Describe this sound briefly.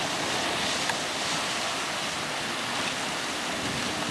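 Outboard motor of a small skiff running on the water.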